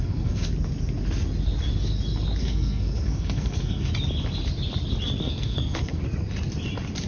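Hooves of a herd of cattle walking on a hard road: irregular clicks and scuffs over a low rumble. A faint high chirping of a bird or insect comes in and out in the middle.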